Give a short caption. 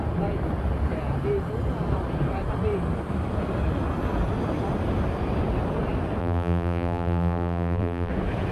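Steady, loud road and wind noise of a ride through a road tunnel among cars and motorbikes, with no sudden events.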